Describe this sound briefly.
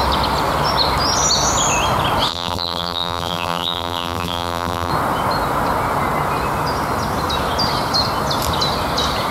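Songbirds chirping and singing in short bursts, several times over, against a steady outdoor background hiss.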